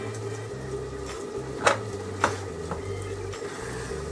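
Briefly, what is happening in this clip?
Wooden spoon stirring and scraping rice in an aluminium roasting pan, pressing it level, with several sharp knocks of the spoon against the metal.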